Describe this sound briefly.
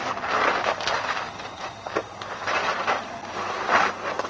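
Elephant feeding in a tree, pulling and stripping leafy branches with its trunk: irregular rustling and crackling of leaves and twigs, with a few sharp snaps of breaking wood.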